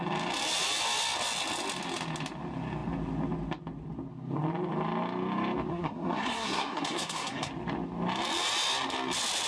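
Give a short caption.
Ford Mustang Shelby GT350R's 5.2-litre flat-plane-crank V8 idling steadily through its quad exhaust.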